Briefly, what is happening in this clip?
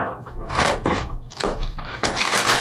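Cardboard card box being opened and its foil-wrapped trading card packs handled and torn open: irregular crinkling and crackling of foil wrappers, with a few dull thunks of cardboard.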